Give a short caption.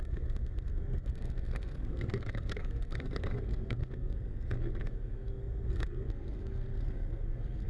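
Twin outboard motors running steadily under heavy load while towing a grounded boat off on a line, with wind buffeting the microphone.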